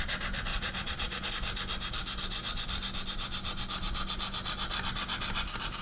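Coarse 140-grit diamond stone of a KME guided knife sharpener rasping in rapid back-and-forth strokes along a steel knife blade's edge. These are the coarse first-grit strokes that set the bevel and raise a burr along the edge.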